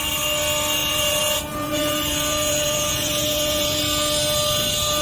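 Four-spindle CNC machining center running, its spindles whining steadily while the router bits cut solid wood. The high whine cuts out briefly about one and a half seconds in, then resumes.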